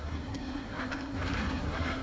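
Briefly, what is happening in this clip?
Volvo high-reach demolition excavator's diesel engine running steadily while its hydraulic crusher jaws crunch and crack concrete rubble.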